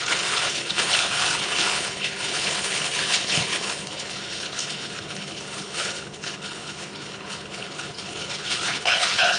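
Disposable plastic food glove crinkling and rustling in irregular small crackles as the hand handles and cuts the soft mooncakes, with a sharper crackle about eight and a half seconds in.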